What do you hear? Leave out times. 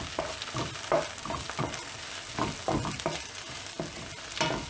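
Onions and tomatoes sizzling in hot oil in a kadai while a wooden spatula stirs them, with irregular scrapes and taps of the spatula against the pan over a steady frying hiss.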